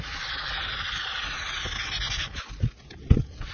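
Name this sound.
leather rubbing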